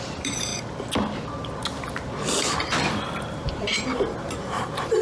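Close-miked eating: people chewing and smacking on barbecued chicken wings and baked beans, with a few sharp clicks, and a short hum near the end.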